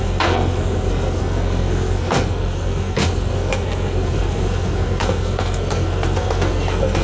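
Steady low hum of a commercial kitchen's extraction hood and ventilation. Over it come scattered sharp knocks and clinks of utensils and plastic containers being handled: a few spaced ones early, then quicker small ticks toward the end.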